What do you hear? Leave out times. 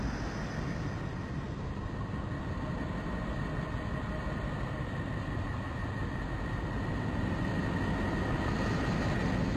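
Space-audio track presented as the sound of the planet Neptune.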